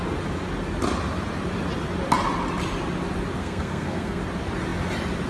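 Tennis balls struck by rackets in a rally: two sharp hits, about a second and a half and nearly two and a half seconds in, each with a short ring, and a fainter hit later. A steady low hum sits under them.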